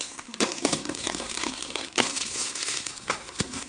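Plastic shrink wrap crinkling and tearing as a sealed box of baseball cards is unwrapped, an irregular crackle with many sharp clicks.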